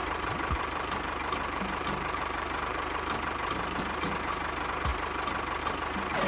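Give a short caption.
Diesel tractor engine running steadily.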